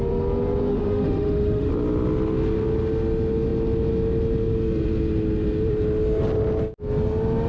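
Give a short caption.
BMW S1000RR inline-four sport bike engine pulling at cruising speed, its note rising and falling gently as the rider rolls the throttle through the curves. It plays over a steady low rush of riding noise.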